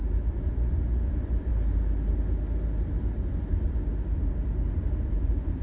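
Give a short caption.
Steady low rumble of a car's tyres and engine heard from inside the cabin while driving on a highway.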